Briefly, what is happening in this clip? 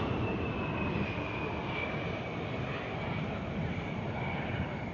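Beriev Be-200 amphibious jet's two Progress D-436TP turbofan engines in a low display pass, running loud and steady.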